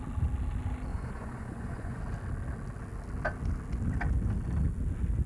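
Off-road 4x4's engine idling with a steady low rumble. Two short, sharp clanks come about three and four seconds in.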